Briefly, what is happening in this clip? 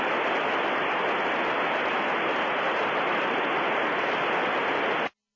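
FM receiver static: a steady, loud hiss from an Icom IC-746PRO tuned to the International Space Station's 2 m downlink with no voice on the channel.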